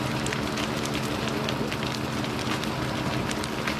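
A house fire crackling and popping: many sharp snaps over a dense rushing noise. A steady engine hum runs underneath.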